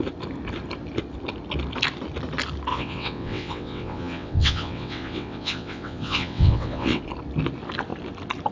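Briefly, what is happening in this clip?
Close-miked eating sounds: crisp fried chicken coating crunching under repeated bites, with wet chewing in between and many sharp crunches throughout.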